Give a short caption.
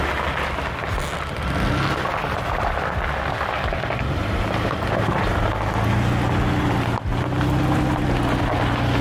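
Tyres crunching and crackling over loose gravel and dirt as a Toyota RAV4 climbs a trail, with its V6 engine running under load beneath the crunch.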